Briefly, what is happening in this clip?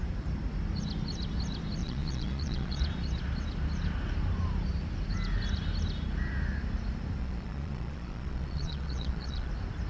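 Birds calling and chirping over a steady low rumble.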